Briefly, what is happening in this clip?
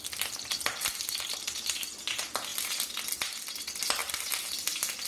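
Mustard seeds spluttering in hot coconut oil in a kadai: a steady sizzle with many sharp pops as the seeds burst. This is the tempering stage, and the popping means the oil is hot and ready for the onion.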